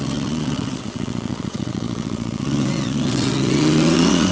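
KTM 890 Duke R's parallel-twin engine under way, running steadily at low revs, then accelerating with a rising pitch from about two and a half seconds in, easing off just before the end.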